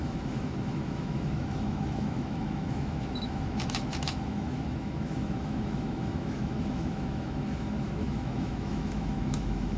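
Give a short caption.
Cabin noise inside a Bustech ZDI battery-electric bus: a steady low rumble and hum with two faint steady tones.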